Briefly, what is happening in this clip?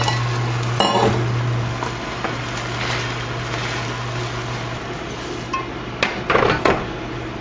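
Beaten egg sizzling in a rectangular tamagoyaki pan as a rolled dashimaki omelette cooks, with chopsticks working the egg.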